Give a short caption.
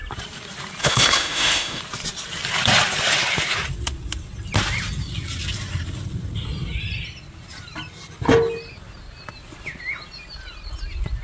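Eggplant leaves rustling and stems snapping as eggplants are pulled off the plants by hand, in two bursts with several sharp cracks.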